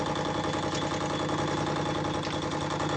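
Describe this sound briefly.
Small metal lathe running steadily while a rear-mounted parting tool cuts off a metal casting held in the chuck.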